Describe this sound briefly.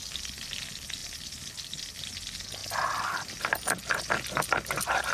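Stone pestle (nora) grinding cumin and coriander seeds on a flat grinding stone (shil).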